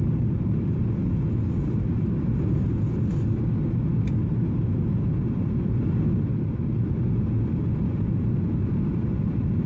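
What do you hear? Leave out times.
Steady low cabin noise of an airliner descending on approach with flaps extended: engine and airflow noise heard from a window seat over the wing. A brief faint click late on.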